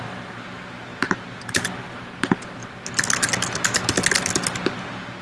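Computer keyboard typing, faint: a few separate clicks, then a quick run of keystrokes about two and a half seconds in, and one last click near the end.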